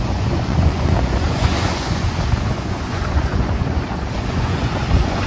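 Small sea waves breaking and washing up a sandy shore, with a brighter surge of surf about one and a half seconds in. Strong wind buffets the microphone with a steady low rumble.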